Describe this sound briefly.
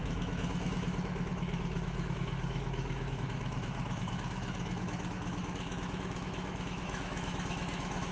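2004 Harley-Davidson Ultra Classic Electra Glide's fuel-injected Twin Cam 88 V-twin idling with a deep rumble through aftermarket Samson exhaust pipes.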